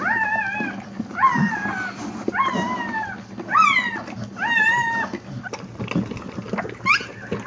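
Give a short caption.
Newborn American Staffordshire Terrier puppy crying.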